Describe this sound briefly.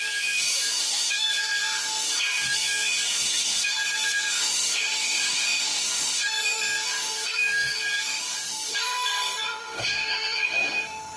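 Steam locomotive pulling away slowly, steam hissing in pulses from its open cylinder cocks over a steady chord of whistle-like tones.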